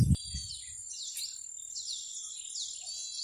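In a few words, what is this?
bird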